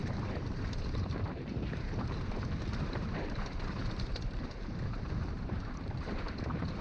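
Wind buffeting the camera microphone on a fast mountain-bike descent at about 27 mph, over the roar of knobby tyres on dirt and gravel. Frequent small knocks and rattles from the bike and trail run through it.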